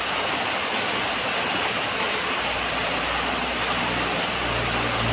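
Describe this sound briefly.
Heavy rain pouring down as a steady, loud hiss.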